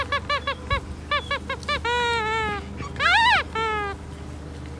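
Puppy whimpering in a quick run of short, high whines, about five a second, then a few longer cries, one falling and one louder, rising yelp about three seconds in.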